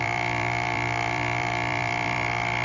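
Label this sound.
vacuum pump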